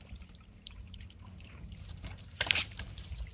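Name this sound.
wind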